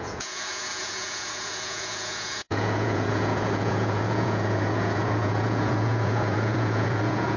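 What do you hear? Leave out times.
Diesel engine of a Colas Rail Plasser & Theurer 09-4X4/4S track tamper running steadily as the machine moves away along the line.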